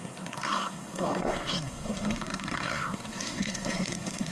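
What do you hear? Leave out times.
Spinning reel being cranked in short spells, giving irregular clicking and ticking.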